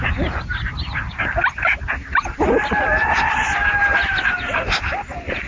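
Border collie puppies whimpering and yipping in play: a few short squeaky yips, then one long whine lasting about two seconds near the middle.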